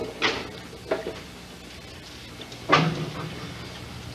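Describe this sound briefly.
Bowling-centre ambience.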